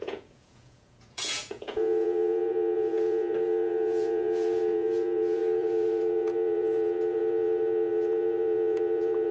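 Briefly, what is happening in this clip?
Telephone dial tone on the Western Electric 50G payphone's line.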